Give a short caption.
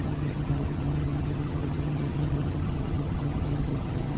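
Scania OmniLink CL94UB city bus running along the road, heard from inside the passenger cabin.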